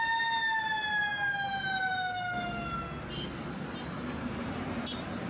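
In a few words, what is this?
siren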